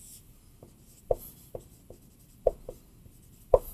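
Dry-erase marker on a whiteboard: about six short, faint strokes as a box is drawn and a word is written.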